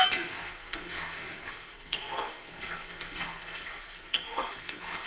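A metal spatula stirring a thick poppy-seed fish curry in an aluminium kadai, clinking against the pan about once a second with short ringing knocks, the loudest just after the start, over a soft sizzle of frying.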